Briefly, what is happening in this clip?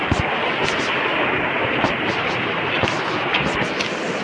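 Steady rush of a fast mountain river running over rocks, with a few sharp small clicks and knocks from handling on the stony bank.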